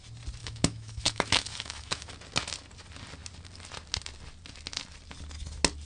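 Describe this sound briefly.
Gym chalk crunching and crumbling in the hands: fingers dig through a pile of powder and chunks and break dyed chalk blocks apart, giving many sharp crackling snaps, thicker in a few spells.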